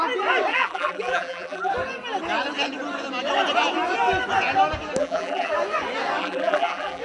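Crowd chatter: many voices talking and calling over one another in a tight press of people.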